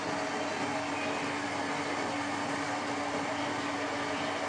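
Steady kitchen background noise: an even rushing hiss with a constant low hum beneath it.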